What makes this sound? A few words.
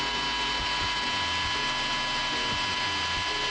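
nail drill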